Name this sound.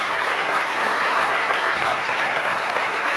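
applause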